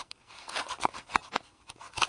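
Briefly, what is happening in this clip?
Handling noise on a small camera: clicks, scrapes and rustling as it is knocked about and rubs against clothing right at the microphone.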